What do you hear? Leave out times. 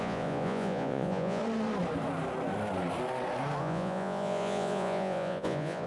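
Ford Fiesta rally car's turbocharged four-cylinder engine revving hard, its pitch rising and dropping again and again as it works through the gears round tight turns.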